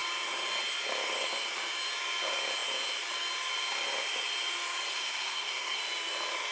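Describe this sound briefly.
Electric hand mixer running steadily, its beaters whirring through cake batter in a plastic bowl.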